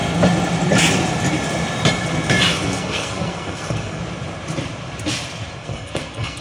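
Passenger train coaches rolling by on their steel wheels, clacking irregularly over the rail joints. The rumble fades steadily as the train draws away.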